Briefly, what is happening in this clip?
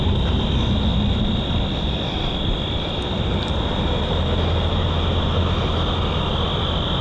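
Steady, high-pitched chorus of evening insects.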